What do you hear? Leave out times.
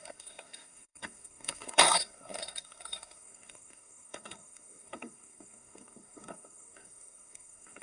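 Irregular knocks and clinks.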